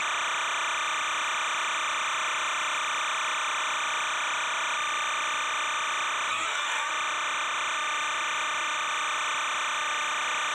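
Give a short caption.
Steady, unchanging hiss-like noise with no game sound: a featureless background that does not rise or fall with the action.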